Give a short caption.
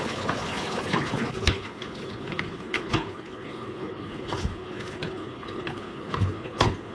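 Water from a kitchen tap running and splashing over scallops in their shells as they are rinsed.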